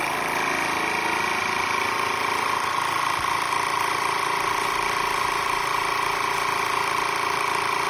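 Vacuum sealer's pump running steadily as it sucks the air out of a bag of scallops, a steady hum with a whine in it, cutting off suddenly near the end once the bag is drawn down.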